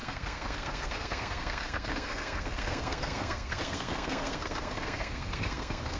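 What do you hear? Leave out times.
Mountain bike riding down a rocky dirt trail: knobby tyres rolling over dirt and loose stones, with a steady low rush of wind on the microphone and scattered clatter as the bike hits bumps and rocks.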